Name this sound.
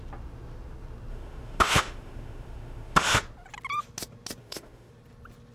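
staple gun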